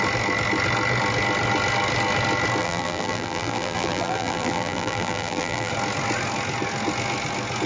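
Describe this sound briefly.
Twin-tub washing machine running.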